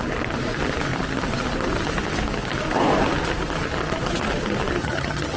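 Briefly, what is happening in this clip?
Rain falling on surfaces.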